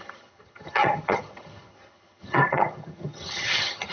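Steel brake cross-shaft lever and shaft being turned round in a bench vice, metal on metal: a pair of sharp knocks about a second in, two more past two and a half seconds, then a longer scraping rub near the end.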